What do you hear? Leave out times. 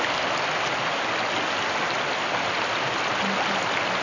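Small rocky stream flowing, a steady rush of water.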